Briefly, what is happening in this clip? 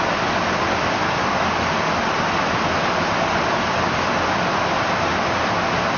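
Steady rushing noise of high-speed airflow during in-flight refuelling, even and unbroken, with no distinct tones or clicks.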